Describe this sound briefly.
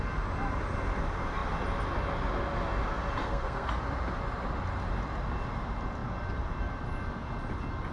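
Freight cars of a train rolling past at close range: a loud, steady rumble of steel wheels on the rails.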